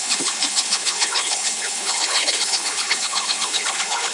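Broom sweeping sawdust across a wooden slab, over a fast, even ticking of about nine strokes a second and a steady hum.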